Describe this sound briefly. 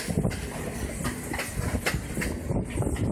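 Passenger train carriage running along the track, its wheels clattering irregularly over the rail joints, heard at an open carriage door.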